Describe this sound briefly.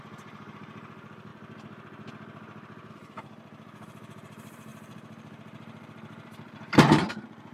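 Portable band sawmill's engine idling steadily while a log is turned with a cant hook.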